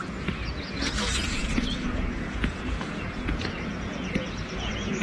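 Near-quiet pondside ambience: faint scattered bird chirps over a low rumble, with a brief rustle near the end.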